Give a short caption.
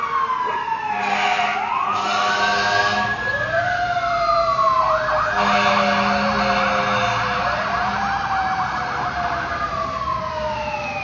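Several fire truck sirens sounding at once, overlapping slow wails that rise and fall in pitch.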